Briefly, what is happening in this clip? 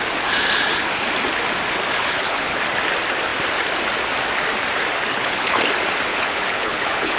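Shallow, fast-flowing river water rushing steadily.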